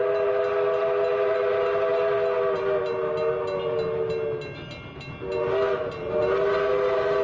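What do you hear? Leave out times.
Steam locomotive chime whistle sounding several notes at once as one chord, blown long, long, short, long: the standard grade-crossing signal.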